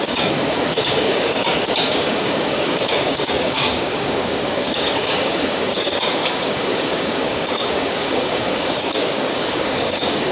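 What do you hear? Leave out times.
Computer mouse clicking at irregular intervals, often in quick pairs, over a steady hiss.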